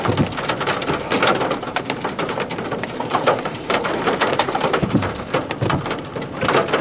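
Rain falling during a thunderstorm, with many separate raindrops striking close to the microphone as irregular sharp taps over a steady hiss, and a low thump about four and a half seconds in.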